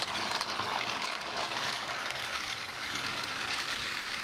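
Battery-powered TrackMaster Shooting Star Gordon toy train running along plastic track: a steady whir of its small motor and gears with a fine, fast rattle.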